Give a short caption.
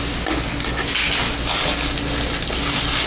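Raw ground beef being rolled into meatballs between the palms: faint, soft squishing and patting.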